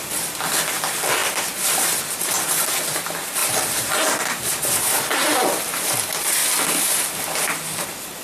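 A nylon backpack being opened by hand: its zippers are drawn and the fabric rustles and crinkles in several short bursts as gear is shifted inside.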